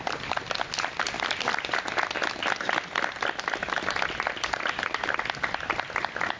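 Audience applauding: many hands clapping, starting at once and thinning a little near the end.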